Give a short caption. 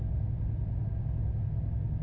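Semi-truck's diesel engine and road noise heard from inside the cab at highway cruising speed: a steady low drone that does not change.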